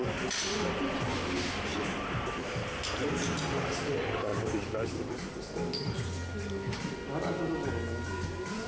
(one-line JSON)
{"date": "2008-01-09 13:22:00", "description": "monate lang brannte hier nach einbruch der dunkelheit hinter vorhängen ein rotes licht. seit einigen wochen bleibt das fenster dunkel.", "latitude": "52.49", "longitude": "13.42", "altitude": "45", "timezone": "Europe/Berlin"}